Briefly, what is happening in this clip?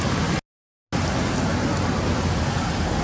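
Steady low outdoor rumble by open water, with a few faint short clicks.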